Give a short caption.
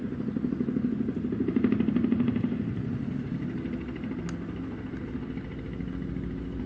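Spray helicopter flying low passes, its rotor beat and engine swelling and fading as it comes near and goes away.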